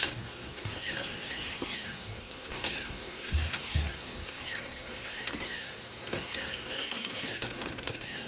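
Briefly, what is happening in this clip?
K'nex ball machine running: plastic parts whirring, with rapid clicking and clattering of balls and pieces.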